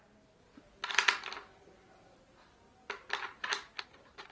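Plastic GoPro tripod-mount adapter being screwed by hand onto a screw set in a motorcycle helmet's shell: a brief cluster of clicks about half a second in, then a quick run of short clicks and scrapes from about two and a half seconds in as it is turned down.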